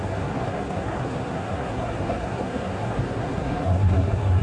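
Steady simulated airflow and cockpit noise of a Boeing 737 full-flight simulator gliding in with both engines shut down, with a low rumble swelling about four seconds in as the main wheels touch the runway.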